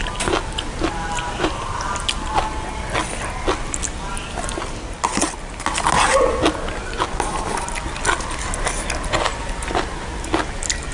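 Close-up mouth sounds of chewing bamboo-shoot curry with sticky rice, with many small clicks. The loudest, sharp clicks come about five to six seconds in, as a metal spoon knocks against a plastic container.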